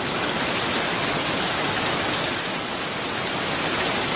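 Steady rain falling: an even hiss with a faint patter of individual drops.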